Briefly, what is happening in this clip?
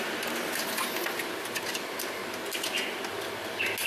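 Irregular crinkling and clicking of clear plastic wrap and small cardboard card boxes being handled on a desk.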